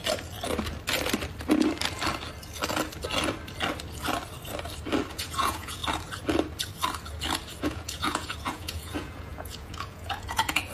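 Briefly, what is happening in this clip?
Hard clear ice cubes bitten and crunched between the teeth close to the microphone, a rapid run of sharp cracks and crunches, with cubes clinking against each other as they are picked from a plastic bag of ice. A faint low hum runs underneath.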